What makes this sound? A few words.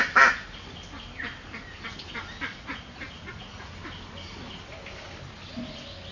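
duck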